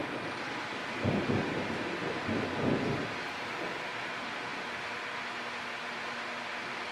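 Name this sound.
thunder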